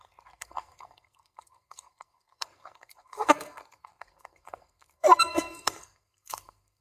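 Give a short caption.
Young macaques chewing broccoli and carrot pieces, with wet crunching in irregular bursts.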